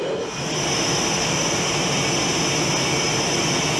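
F/A-18 Hornet's twin General Electric F404 turbofan engines running at low power while taxiing: a steady high-pitched whine over a rushing hiss.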